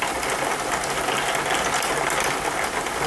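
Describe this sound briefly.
Rain pattering on a window and sill: a steady hiss full of small irregular taps.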